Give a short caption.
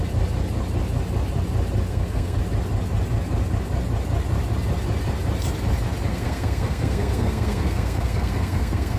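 A river boat's engine running steadily, a continuous low rumble.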